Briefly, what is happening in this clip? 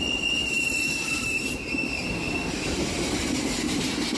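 Metra commuter train approaching and passing: a bell ringing steadily and several short blasts of the cab car's horn.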